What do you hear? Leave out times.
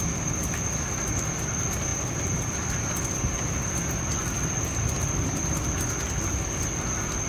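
Rain falling, with fine drop ticks, over the continuous low rumble of distant thunder from a storm moving away. A thin, steady high-pitched tone runs through it.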